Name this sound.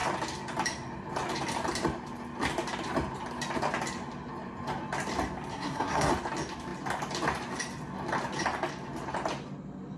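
ice dispenser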